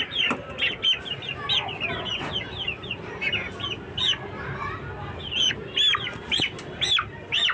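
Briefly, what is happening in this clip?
Several young aseel chickens calling in a constant stream of short, high-pitched peeps that overlap one another.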